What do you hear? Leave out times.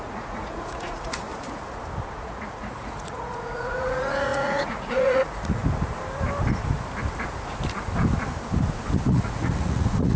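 Domestic hens calling.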